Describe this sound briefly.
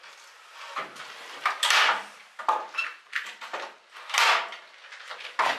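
Handling noises: a series of short scrapes and rustles.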